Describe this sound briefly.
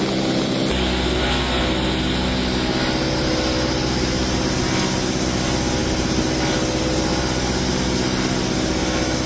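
Ford Tri-Motor's radial engines and propellers droning steadily in flight, heard from inside the cabin, with a constant rush of wind over it.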